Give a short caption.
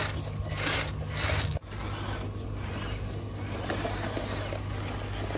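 Small electric drive motor of a homemade RC pickup truck, running with a steady hum while the tyres scrape and crunch over mud and stones.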